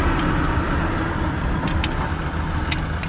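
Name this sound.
hand tools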